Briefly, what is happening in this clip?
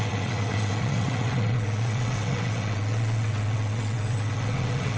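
Bench grinder running steadily with a constant hum, a metal bracket held against its spinning wheel and scraping against it as the metal is cleaned down for painting.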